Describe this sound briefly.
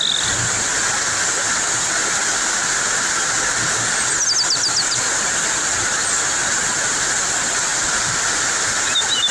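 Heavy rain falling steadily.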